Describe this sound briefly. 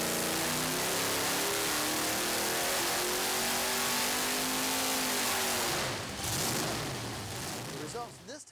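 Naturally aspirated 665 cubic inch big-block Chevy V8 with open four-into-one headers running at full throttle on an engine dyno, its pitch climbing steadily as the rpm sweeps up during a power pull.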